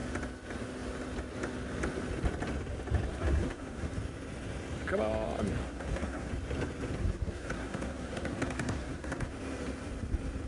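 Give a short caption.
Open safari vehicle driving on a dirt track: steady engine and road rumble with small knocks and rattles.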